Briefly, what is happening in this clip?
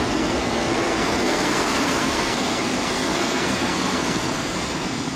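Electric locomotive-hauled passenger train, MÁV 433 187, running into a station.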